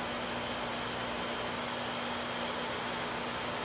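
Night insect chorus: a steady high-pitched trill over a faint even hiss.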